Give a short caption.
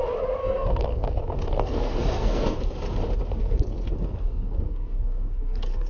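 Scion FR-S flat-four engine and road noise heard from inside the cabin at track speed.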